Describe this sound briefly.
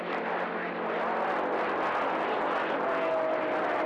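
CB radio receiver on channel 28 picking up distant skip.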